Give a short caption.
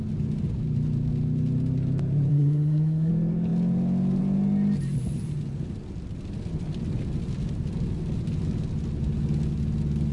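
Car engine heard from inside the cabin while driving.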